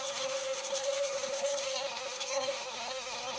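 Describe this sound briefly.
Ridgid wet/dry shop vacuum running steadily, a constant motor whine over rushing air as its hose sucks debris out of the car's seat and floor.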